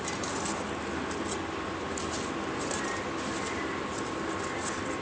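Steady background hiss with a faint, even hum, and no distinct knocks or clicks.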